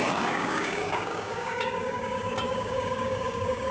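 Handheld propane torch burning with a steady hiss and a faint, even tone, its flame aimed into a burner pot of diesel fuel to light it.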